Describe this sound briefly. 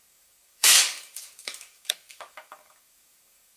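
Shots from a high-powered .177 pellet air rifle at a CRT monitor's glass screen.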